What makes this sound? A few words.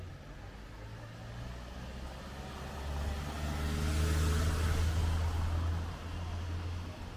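car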